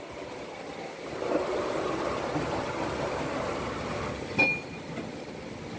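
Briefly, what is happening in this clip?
Wintec CNC vertical machining center running.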